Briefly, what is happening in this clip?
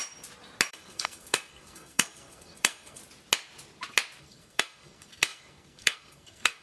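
Hand hammer forging a red-hot axe head held in tongs on a steel post anvil.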